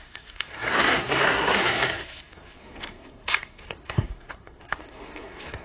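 Blue painter's tape pulled off its roll in one long stretch about half a second in, followed by scattered clicks and a dull thump as the tape is pressed down onto a plastic Flow Hive frame.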